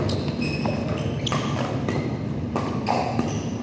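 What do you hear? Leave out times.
Badminton doubles rally: repeated sharp strikes of rackets on the shuttlecock, with short squeaks of court shoes on the floor, over a steady low hum in the hall.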